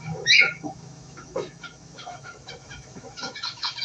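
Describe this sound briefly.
Newly hatched cockatiel chick begging.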